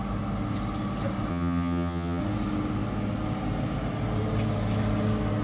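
A steady low mechanical hum, as of a machine running, with a few faint clicks.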